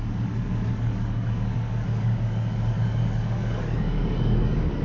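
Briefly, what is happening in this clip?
LS compact tractor's diesel engine running under load as it pushes snow with its front loader bucket.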